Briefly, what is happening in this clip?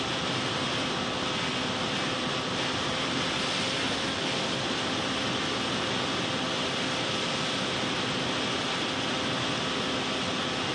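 Electric motor and propeller of an FPV model aircraft running steadily in flight, heard from on board: a steady multi-pitched whine over an even hiss of rushing air.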